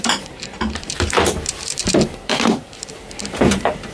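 Wooden galley drawers and cabinet lids being opened and shut: a series of short knocks and sliding thumps, about half a dozen spread across a few seconds.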